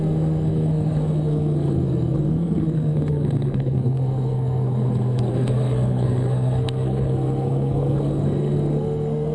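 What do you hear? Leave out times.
Renault Mégane RS 250's turbocharged 2.0-litre four-cylinder engine heard from inside the cabin, pulling hard, its note shifting with gear changes a few times.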